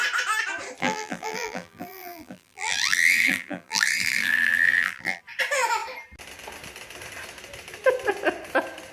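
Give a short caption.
Babies laughing and squealing in short bursts.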